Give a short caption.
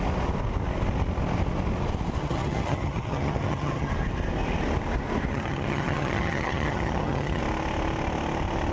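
Racing kart engine running hard at race speed, picked up close by an onboard camera together with wind rush.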